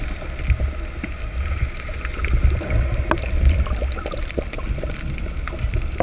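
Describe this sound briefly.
Underwater sound picked up by a submerged camera.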